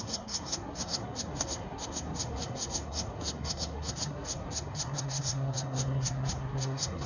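Small songbird calling in a fast, even series of short high raspy notes, about six a second, over a steady low hum.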